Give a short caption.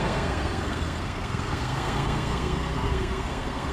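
Street traffic with motorbikes and scooters running past, a steady low rumble throughout.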